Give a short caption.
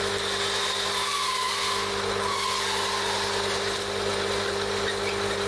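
John Deere compact track loader's diesel engine idling steadily.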